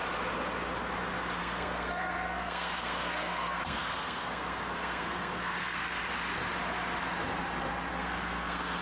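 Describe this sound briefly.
Ice hockey rink during play: a steady low hum under skates scraping the ice.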